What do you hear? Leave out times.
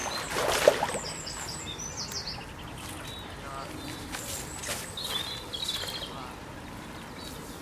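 Small birds chirping and singing on and off over steady outdoor background noise, with a few brief rushes of noise.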